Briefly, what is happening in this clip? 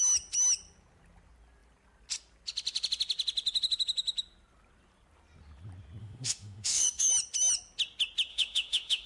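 Songbird tutor recording: a loud songbird repeating phrases of rapid, sharp staccato 'shot' notes and high rattling trills, with short pauses between phrases.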